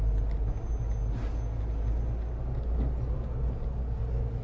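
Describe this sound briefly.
Car driving, heard from inside the cabin through a dashcam: a steady low rumble of engine and road noise with a few light clicks and knocks.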